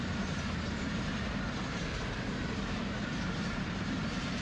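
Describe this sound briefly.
Pakistan Railways Khyber Mail express passenger train passing close by at speed.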